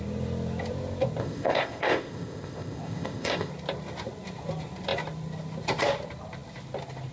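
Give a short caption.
Scattered clicks and knocks of hands handling the plastic casing of an HP LaserJet Pro M225dw laser printer.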